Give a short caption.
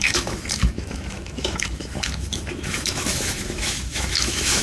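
Eating spaghetti: chewing and slurping of noodles, with scattered clicks of forks against the plate.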